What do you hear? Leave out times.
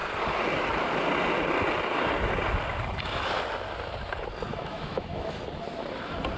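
Skis sliding and scraping slowly over packed snow, a steady hiss mixed with wind rumbling on the backpack-mounted action camera's microphone.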